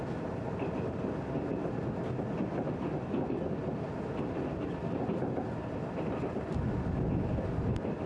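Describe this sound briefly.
Cabin running noise of a JR 381-series limited express electric train: a steady rumble of the wheels on the rails.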